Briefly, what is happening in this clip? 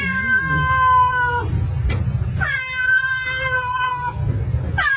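A domestic cat caterwauling.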